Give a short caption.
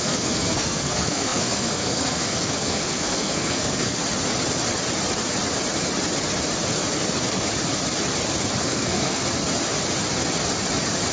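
Waterfall: white water rushing over rock ledges in a steady, unbroken hissing rush.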